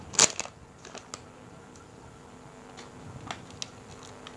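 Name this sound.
foil pouch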